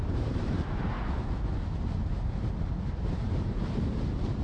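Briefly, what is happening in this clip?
Car driving at speed: a steady low rumble of road and wind noise, with wind buffeting the microphone.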